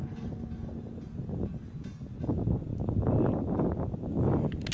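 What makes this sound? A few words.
rifle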